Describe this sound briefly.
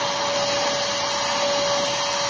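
Cordless battery-powered vacuum cleaner running steadily while vacuuming a carpet: a constant rush of air with a steady motor whine.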